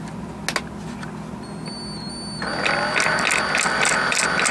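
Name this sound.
marble lift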